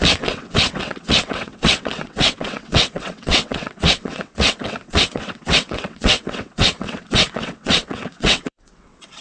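Crunching footsteps at a steady walking pace, nearly two steps a second, stopping abruptly about eight and a half seconds in.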